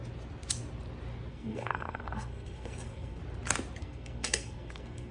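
Sharp plastic clicks and taps as a part is fitted onto an Rx7 Superlite hair dryer: a few single clicks, with two close together about four seconds in.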